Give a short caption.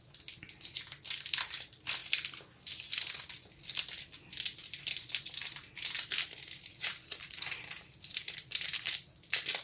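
A wax-paper wrapper on an old football card pack being torn open and crinkled by hand, in irregular crackly bursts with a couple of brief pauses.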